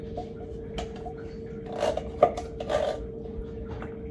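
Drained canned beans being tipped from a can into an Instant Pot: a few soft scraping and sliding sounds, busiest around two to three seconds in with one sharp click, over a faint steady hum.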